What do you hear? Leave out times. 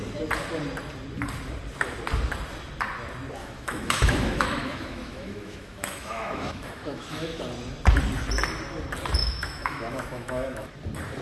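Table tennis ball clicking back and forth on the table and the rackets during rallies, with the echo of a sports hall.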